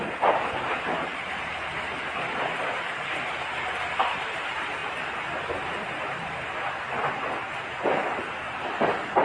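Fire truck engine running at close range, a steady, even rumble and hiss, with a few brief voices over it.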